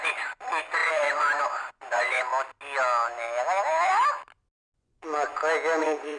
Speech > Solo speech
Topo Gigio - Peluche parlante anni '90
A classic italian vintage stuffed puppet talking pressing his left hand. Recorded in studio with a Behringer B-5 and Presonus Audiobox 22VSL
gigio, stuffed, puppet, peluche, pupazzo, topo